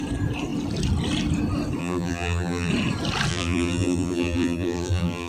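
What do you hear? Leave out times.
Shallow sea water lapping, with the faint hum of a small electric toy RC speedboat's motor that comes and goes as the boat runs across the water.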